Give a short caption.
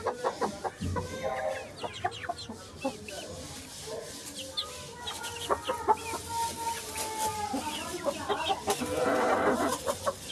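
Flock of chickens clucking and calling as they crowd round and peck at feed, with scattered short taps.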